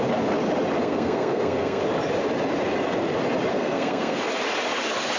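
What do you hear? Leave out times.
A work train's cars rolling past at close range: a loud, steady rumble and clatter of steel wheels on the rails.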